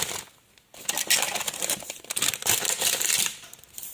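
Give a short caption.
Trading cards and crinkly plastic packaging being handled and pushed aside on a table, rustling and crinkling in irregular bursts with short pauses.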